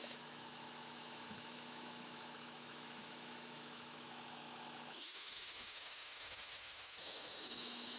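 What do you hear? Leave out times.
Work Sharp Ken Onion Edition belt sharpener, fitted with the Blade Grinding Attachment, running with a steady motor hum.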